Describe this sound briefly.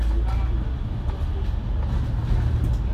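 Heard from on board a double-decker bus: a steady low rumble of the bus's diesel engine and road noise as it pulls away and drives along.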